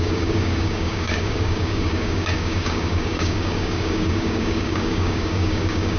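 Knife cutting paneer into cubes on a steel plate, its blade ticking sharply against the metal every second or so, about eight times. A steady low hum runs underneath.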